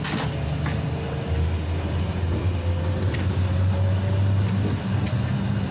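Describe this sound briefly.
ZiU-682G trolleybus running on the route, heard on board: a low rumble that swells and eases.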